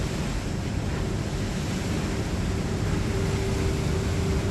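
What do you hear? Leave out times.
Pilot boat running at speed alongside a cruise ship, its engines a steady hum over the loud, steady rush of bow wave and wake water.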